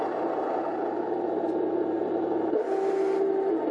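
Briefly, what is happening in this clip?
Heng Long 1/16 Merkava Mk IV RC tank's sound unit playing its simulated engine running through a small onboard speaker, thin with no deep bass.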